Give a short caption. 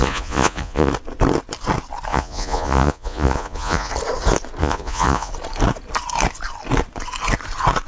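Close-miked biting and chewing of pink foam ice.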